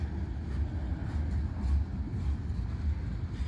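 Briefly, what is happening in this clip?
Freight cars of a Norfolk Southern train (covered hoppers, refrigerated boxcars and boxcars) rolling steadily past. Steel wheels on rail make a continuous low rumble, with scattered clicks of wheels over rail joints.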